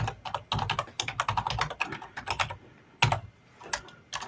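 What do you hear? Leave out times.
Typing on a computer keyboard: quick runs of keystrokes.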